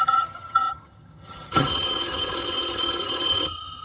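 Phone keypad dialing tones: three short two-note beeps in the first second. Then a telephone rings for about two seconds, and one more keypad beep comes near the end.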